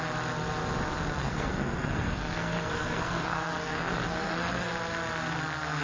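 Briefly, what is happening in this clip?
Electric motors and propellers of an S650 hexcopter running in flight, heard from on board: a dense, steady buzzing hum of several close pitches.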